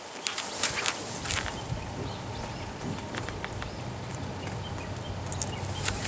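A dog pawing and scratching at bare dirt: scattered short scrapes and scuffs, a cluster about half a second in and more near the end, with a low rumble near the end.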